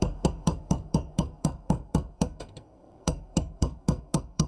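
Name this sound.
hammer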